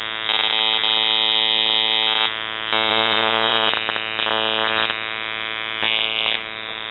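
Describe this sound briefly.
Car ignition coil driven by a 555 timer and MOSFET, buzzing at its switching frequency.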